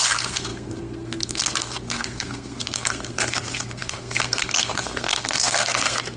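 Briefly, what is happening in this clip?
A stack of stiff cardboard trading cards being flipped and shuffled in the hands, cards rubbing and snapping against each other.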